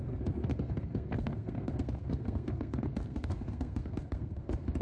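Aerial fireworks display: many shells bursting and crackling in quick, irregular succession over a continuous low rumble.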